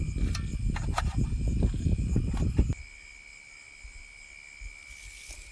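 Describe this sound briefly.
Night insects trilling steadily in high, continuous tones.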